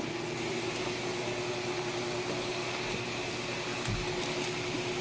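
Chicken pieces cooking in a metal wok with a steady, even sizzle, and a couple of light ladle taps on the pan near the start.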